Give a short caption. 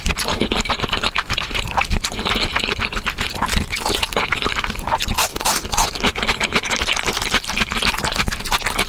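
Close-miked mukbang eating sounds: chewing and slurping thick noodles in black bean sauce and biting into crisp fried dumplings, a dense, continuous run of crunches and chewing noises.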